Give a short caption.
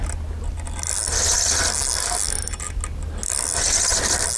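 Spinning reel being cranked to bring in a hooked fish.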